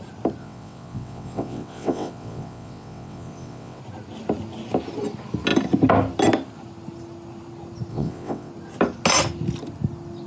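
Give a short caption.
Irregular knocks, taps and clinks of hand tools and wooden pieces being handled at a workbench.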